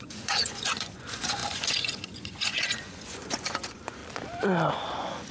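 Hand digging tool scraping and raking through soil full of old glass, with many sharp clinks and scrapes of glass and metal. A brief voiced sound about four and a half seconds in.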